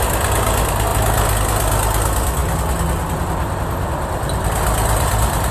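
Combine harvester's diesel engine running steadily, a continuous low hum as the machine drives off across the stubble.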